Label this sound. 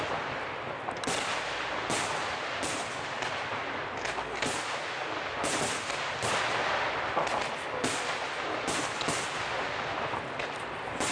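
fireworks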